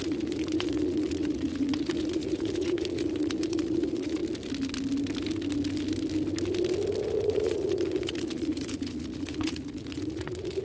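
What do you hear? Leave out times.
Intro soundtrack.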